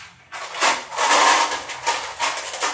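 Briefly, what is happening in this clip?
Hand tools and electrical wire being handled.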